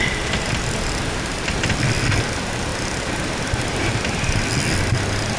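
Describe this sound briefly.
Spinning reel cranked by hand to wind in a hooked fish.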